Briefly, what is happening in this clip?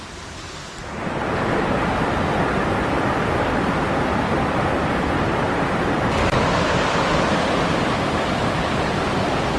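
Steady, soft outdoor ambience, an even hiss.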